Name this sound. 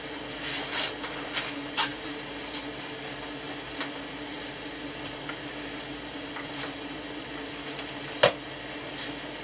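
rubbing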